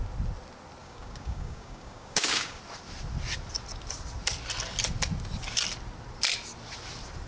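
Gamo Swarm break-barrel .177 air rifle firing: one sharp shot about two and a half seconds in and another strong one near the end, with several lighter clicks and knocks between.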